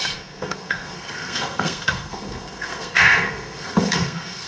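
A person crawling on a carpeted floor: rustling and scattered bumps and knocks, with one sharp knock about three seconds in the loudest, and a few smaller knocks just after it.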